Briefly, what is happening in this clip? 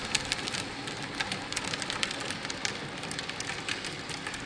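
Hard plastic wheels of a child's ride-on toy car rolling over asphalt: a gritty, crackling hiss full of small clicks.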